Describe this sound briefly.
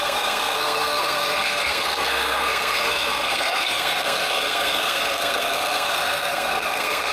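Racing go-kart running at speed, heard onboard: a steady motor whine that rises and falls in pitch through the corners.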